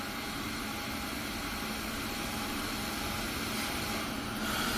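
Haas DS30SSY CNC lathe running, with a steady hum and the hiss and splash of flood coolant as it turns a 4340 steel bolt.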